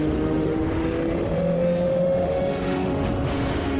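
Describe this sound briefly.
Sport motorcycle engine pulling hard under acceleration.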